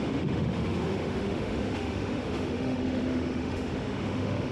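Steady low rumbling background noise, with a few faint ticks.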